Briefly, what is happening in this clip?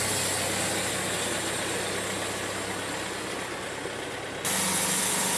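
Wood-Mizer LT70 band sawmill running, its engine and band blade sawing through a cypress log.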